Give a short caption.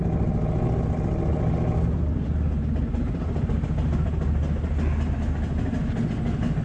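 Small outboard motor running under way with a steady low hum.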